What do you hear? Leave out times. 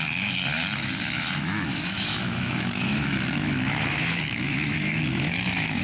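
Several motocross bikes racing, their engines revving up and dropping back again and again as the riders accelerate and pass.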